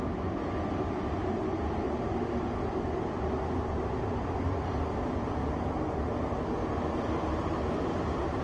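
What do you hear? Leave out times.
Rubber-tyred Montreal Metro train running steadily through the tunnel between stations, heard from inside the rear car as a loud, even rumble and hum.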